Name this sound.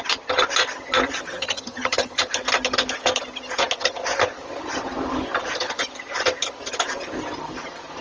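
chisel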